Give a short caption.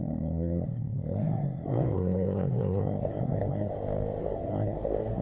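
Grom-clone minibike's single-cylinder four-stroke engine revving hard as the bike is ridden, its pitch climbing and falling through the throttle and gears.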